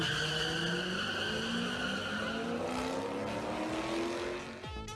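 Two cars launching off the line at a drag strip under full throttle, their engines rising steadily in pitch as they accelerate down the track. A high tyre squeal runs over roughly the first two seconds.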